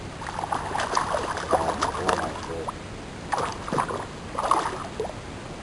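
A hooked smallmouth bass splashing and thrashing at the surface beside a canoe, in several irregular bursts of sloshing water.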